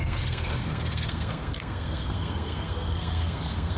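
Birds chirping in short, high calls, with a thin held note about halfway through, over a low steady rumble.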